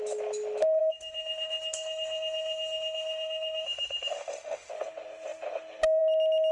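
Fire dispatch two-tone paging tones sounding to alert the station: a lower steady tone for about a second, then a higher tone held for about three seconds. A loud steady tone starts again about six seconds in, and gear clinks and rustles underneath.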